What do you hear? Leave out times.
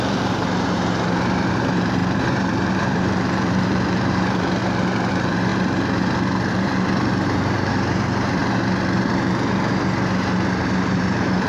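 Small petrol engine of a DraXter motorized snow tow running steadily as it pulls a sled through snow.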